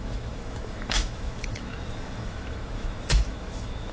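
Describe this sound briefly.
Stack of baseball trading cards being handled and flipped through, with four short clicks as cards are slid and snapped against one another, over a low steady hum.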